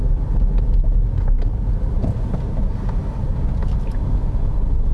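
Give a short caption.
Mini hatchback driving at town speed: a steady low rumble of engine and road noise.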